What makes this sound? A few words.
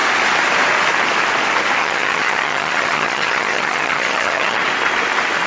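audience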